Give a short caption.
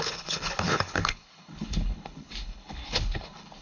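Hand ratchet turning the M12 centre bolt that holds the new steering wheel on the car's steering shaft.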